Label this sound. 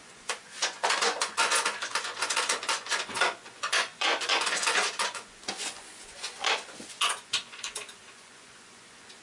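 plastic panels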